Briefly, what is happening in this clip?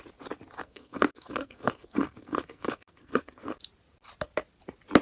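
Close-miked chewing and crunching of sauce-covered fried chicken, with many quick irregular bites and chews.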